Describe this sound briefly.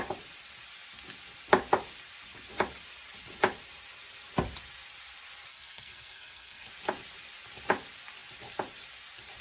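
Ground beef sizzling in a skillet with a steady hiss.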